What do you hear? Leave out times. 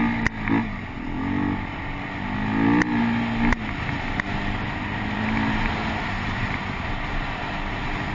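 Beta 250RR enduro motorcycle engine running under the rider on a dirt track.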